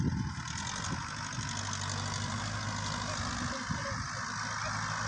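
Tractor diesel engine running steadily while it pulls a rotary tiller through a field, with a steady hiss over it.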